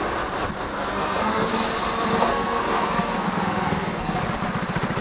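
Piaggio MP3 250 scooter's single-cylinder four-stroke engine running while riding in city traffic, its pulsing growing more distinct in the second half as the scooter closes up behind a braking car.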